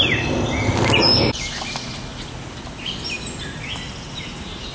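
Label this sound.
bird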